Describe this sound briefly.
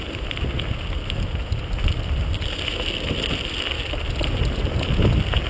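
Wind rushing over a GoPro camera's microphone together with the rumble and rattle of a mountain bike rolling fast over a rough track.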